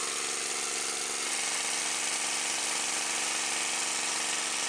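Small petrol engine of a portable water pump running steadily while it pumps the ditch dry, its note shifting slightly about one and a half seconds in. Rain falls over it as a steady hiss.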